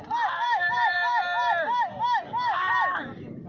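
Men shouting a rapid run of short "hey!" calls, about three a second, the calls used at a sprint pigeon race to draw the racing pigeon down to its mate; the calls fade out near the end.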